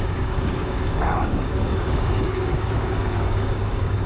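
Auto-rickshaw engine and road noise heard from inside the passenger compartment while driving: a steady low drone. A brief higher sound comes about a second in.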